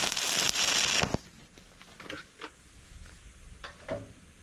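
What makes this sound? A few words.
welding arc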